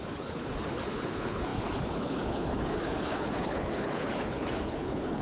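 Ocean surf washing in over the sand, a steady rush with wind rumbling on the microphone.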